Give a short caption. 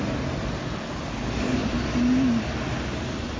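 Road traffic noise.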